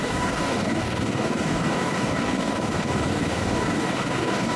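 CH-53K King Stallion heavy-lift helicopter on a ground run at full rotor speed, its T408 turboshaft engines turning the seven-blade rotor: a steady, rapid beat of the rotor blades under a thin, steady high whine.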